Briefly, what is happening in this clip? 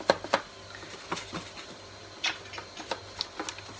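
Soft taps of a paint-loaded balloon being dabbed onto paper.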